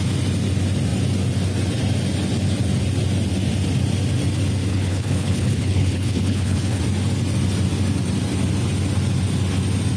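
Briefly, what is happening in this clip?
Steady, loud drone of a light propeller aircraft's engine and airflow heard inside the cabin in level flight.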